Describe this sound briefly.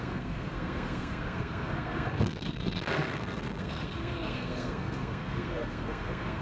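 Missiles launching from a warship.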